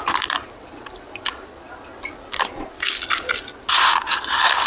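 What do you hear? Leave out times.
Broken slate pencil pieces clicking, clattering and scraping against each other as handfuls are stirred in a bowl of wet clay and raked through a pile on concrete, in several spells of dense clicking.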